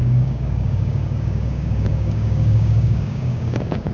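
A low, steady engine-like rumble with a hum, lasting about four seconds before it fades, with a few faint clicks near the end.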